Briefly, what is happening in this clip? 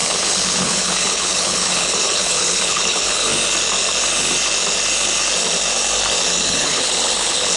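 Electric angle polisher running steadily with its pad pressed on a car's painted panel: a constant motor whine mixed with the whirr of the pad on the paint.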